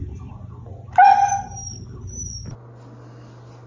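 A husky gives one short pitched vocal call, a whine-like sound, about a second in.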